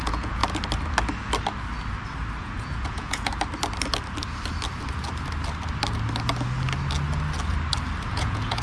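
Metal spoon stirring a drink in a stainless steel camping pot, clinking against the inside in many quick, irregular taps, over a low steady rumble.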